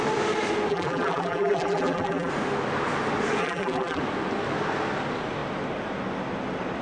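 Heavy wrecker's diesel engine running steadily while it powers the crane boom lifting the truck body, with a faint whine that fades out about three and a half seconds in.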